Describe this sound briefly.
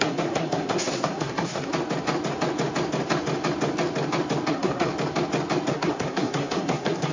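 CNY E900 computerized embroidery machine stitching, its needle working in a rapid steady rhythm as the hoop carriage steps the fabric.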